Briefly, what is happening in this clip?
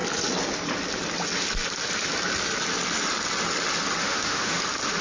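Taro root strips frying in a black iron kadai.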